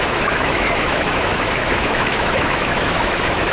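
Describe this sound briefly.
Garden fountain water splashing and trickling steadily.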